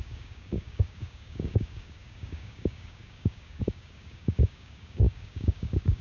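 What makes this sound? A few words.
microphone noise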